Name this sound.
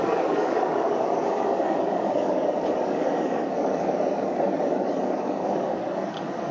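hammer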